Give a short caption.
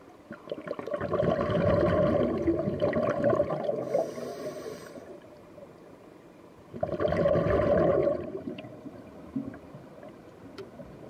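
Scuba diver breathing through a regulator, heard underwater.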